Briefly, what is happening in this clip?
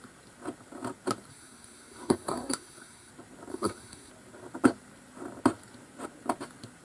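Scalpel blade shaving a twig to cut a dip-pen nib.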